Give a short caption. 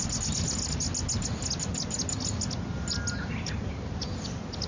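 Insects trilling in rapid high pulses over a steady rushing noise.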